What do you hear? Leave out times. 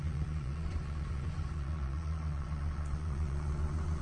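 An equipment engine running steadily.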